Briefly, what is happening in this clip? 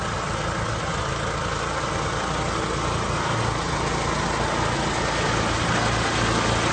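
Tulip-topping machine running steadily as it works along the rows, cutting off the flower heads.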